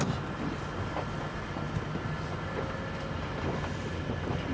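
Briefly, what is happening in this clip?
Steady low engine rumble with a faint constant whine, the sound of an idling livestock transport truck, with scattered short knocks and clicks.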